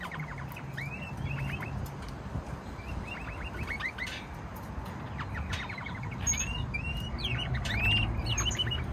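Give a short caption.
Pet canaries singing in a cage.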